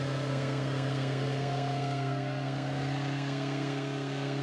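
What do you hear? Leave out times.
UAZ-469 off-roader's engine held at high, steady revs while its wheels spin in deep mud, the vehicle bogged down and barely moving.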